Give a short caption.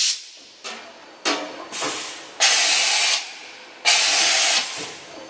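Hardinge VMC-1000-II's umbrella-type automatic tool changer cycling, with a run of sudden compressed-air hisses.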